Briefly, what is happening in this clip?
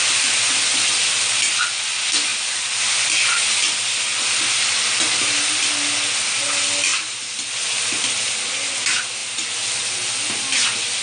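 Raw chicken pieces sizzling in hot oil in a wok, stirred with a metal ladle that clicks and scrapes against the pan now and then.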